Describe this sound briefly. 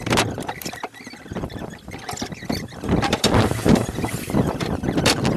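Irregular knocks and squeaking scrapes over a steady rushing noise, from scaffold boards and fittings being handled.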